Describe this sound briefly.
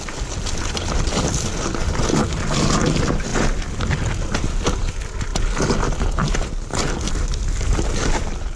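Electric enduro mountain bike descending a loose, rocky trail: wind buffeting the microphone, tyres crunching over stones, and the bike's chain and frame rattling with frequent sharp knocks.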